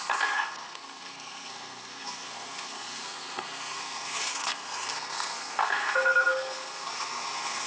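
Electric 1/10-scale 4WD RC cars racing on a dirt track: a thin motor whine over a steady noisy background, with a sharp click near the middle.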